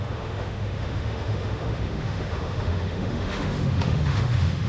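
Water splashing and sloshing as a person swims in a pool, with wind rumbling on the microphone.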